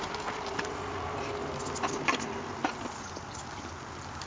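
Nachos sizzling faintly in a metal pan on a hot grill: a soft hiss with scattered small crackles and clicks. A faint steady buzz runs through the first two seconds or so.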